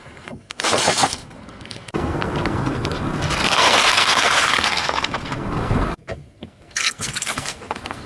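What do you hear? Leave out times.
A car tyre crushing objects on asphalt in a run of short clips.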